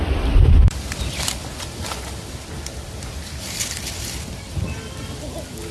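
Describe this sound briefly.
Outdoor ambience with faint bird chirps.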